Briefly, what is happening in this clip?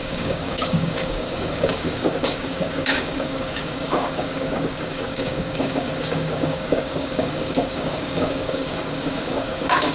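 Water bubbling at a boil in a pan.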